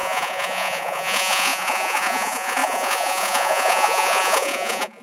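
A close-range water jet from a hose spray nozzle hissing steadily against a silk screen, washing out the unhardened photo emulsion to develop the stencil; the spray cuts off suddenly near the end.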